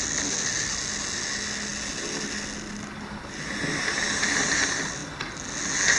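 Märklin Mini Club Z-scale BR 89 model locomotive and wagons running on track: the tiny motor whirs and the wheels rattle over the rails. It gets louder twice, about three and a half and five and a half seconds in, as the train passes close. It runs through the turnout without stalling.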